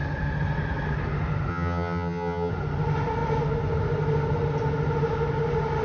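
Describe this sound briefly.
Metro train running: a steady low rumble with tones from the motors and wheels that drift slowly up and down.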